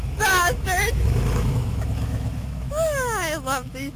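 A high, wavering voice cry about half a second in and again at about one second, and a long falling vocal cry near the end. Under them runs a steady low rumble of vehicle engine and wind.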